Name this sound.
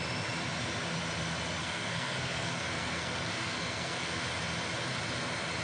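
aircraft engine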